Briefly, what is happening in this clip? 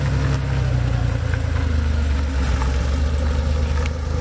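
Classic Porsche 911's air-cooled flat-six running steadily at low revs as the car rolls slowly past and pulls away, with light crunching of tyres on gravel.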